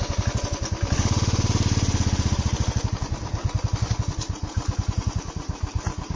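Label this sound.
motorcycle engine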